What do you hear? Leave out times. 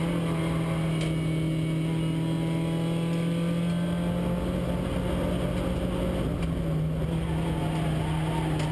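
Renault Clio race car's engine, heard from inside the cabin, running at steady revs under load.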